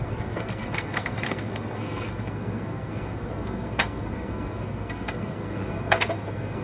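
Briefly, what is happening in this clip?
Charcoal briquettes being picked out of their bag with metal tongs and dropped into a small cast iron tabletop charcoal grill.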